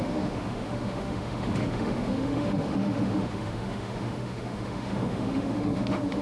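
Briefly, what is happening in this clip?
A truck's engine running and road noise heard from inside the cab while driving in the rain.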